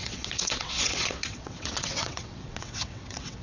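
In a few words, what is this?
plastic bag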